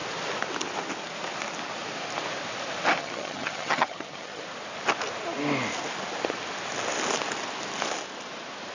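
Steady rush of creek water by the falls, with scattered scrapes and knocks of a hiker climbing down rock and brushing through brush, and a brief vocal sound about five and a half seconds in.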